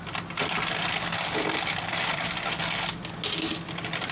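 Thin clear plastic parts bag crinkling and rustling as it is handled, with a sharper click about three and a half seconds in.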